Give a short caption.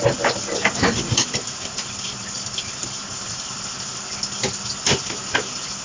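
Kitchen tap running in a thin stream, with clicks and knocks as a plastic sink mat and wire dishwasher racks are handled.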